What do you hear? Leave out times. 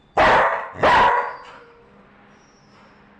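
Yellow Labrador retriever barking repeatedly in short, loud barks.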